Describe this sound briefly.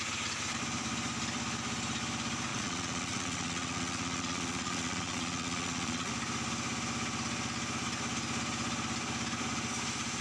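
Sawmill band saw running steadily with an engine-like hum while an albasia log is fed through it and a board is sawn off.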